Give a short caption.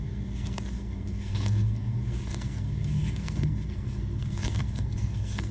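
Thick cardboard Dice Forge cards being thumbed through in the hand: scattered soft clicks and slides as each card is moved to the back.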